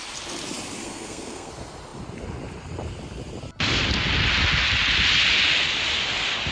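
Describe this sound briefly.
Small waves breaking and washing over a shingle beach, with wind buffeting the microphone.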